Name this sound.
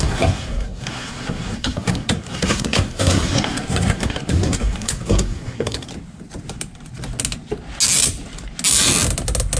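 zip tie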